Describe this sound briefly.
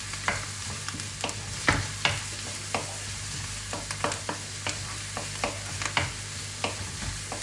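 Chopped onion, garlic and ginger strips sizzling in hot oil in a wok.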